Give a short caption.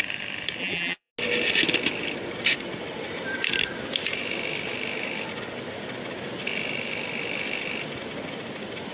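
Tropical insect chorus: a steady high-pitched drone.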